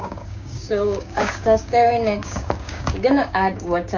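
A person talking quietly in a small room, with short phrases and pauses.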